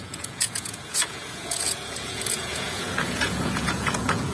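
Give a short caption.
Ratchet wrench clicking in quick runs as it backs out the engine cover's bolts.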